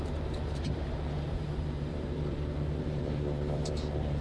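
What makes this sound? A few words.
helicopter, truck engine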